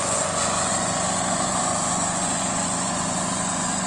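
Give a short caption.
Engine running steadily with a low hum.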